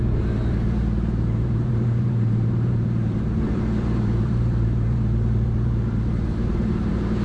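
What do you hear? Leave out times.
Sightseeing cruise ship's engines running steadily at cruising speed, a deep even drone, over the rush of the churning wake behind the stern.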